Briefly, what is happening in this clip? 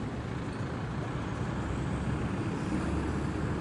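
Road traffic: buses and trucks passing close by, engines rumbling with tyre and road noise.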